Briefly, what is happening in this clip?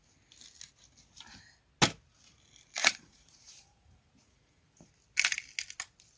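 Small hatchet chopping and splitting dry boards into kindling: irregular sharp cracks and splintering, some strikes single and some in quick clusters, with short pauses between.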